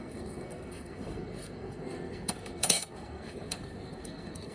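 Metal spoon clinking and scraping against a steel bowl as food is mixed: a few scattered clinks, with a louder cluster of clatter about three seconds in, over steady low background noise.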